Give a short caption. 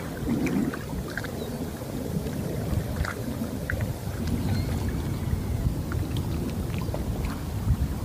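Wind rumbling on a phone microphone over open water, with faint scattered small ticks throughout.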